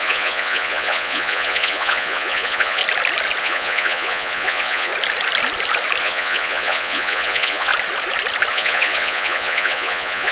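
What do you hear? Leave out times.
Aquarium bubbles: a steady stream of many small bubbles bubbling and gurgling through water, with no pauses or changes.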